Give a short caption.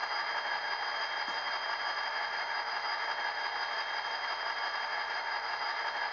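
HO scale Rapido F40PH-2D model diesel locomotive crawling at speed step one, a steady mechanical running sound with a constant whine.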